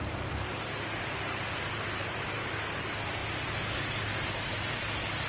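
Large park fountain's water jets spraying and falling, a steady rushing hiss of water.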